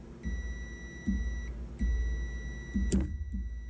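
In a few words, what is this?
multimeter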